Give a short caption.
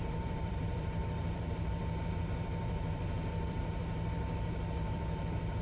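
Cabin noise inside a 2008 Nova Bus LFS city bus: the engine and drivetrain give a steady low drone with a constant high whine over it.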